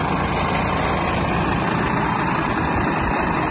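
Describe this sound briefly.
Volvo FM420 tractor unit's 13-litre six-cylinder diesel idling steadily.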